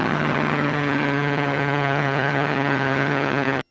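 Vehicle engine idling with a steady low hum, cut off abruptly near the end.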